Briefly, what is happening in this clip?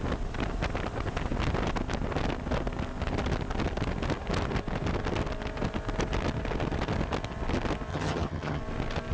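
Scion FR-S's flat-four engine with an aftermarket header, heard from inside the cabin at high revs under full throttle, over heavy wind and road noise.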